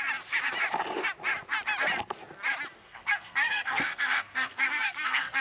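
A flock of barnacle geese calling overhead: many short honks overlapping in a dense, continuous chorus.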